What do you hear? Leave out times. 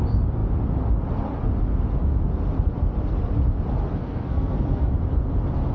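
Steady wind and road noise from a moving vehicle, with wind buffeting the microphone in a low, constant rumble.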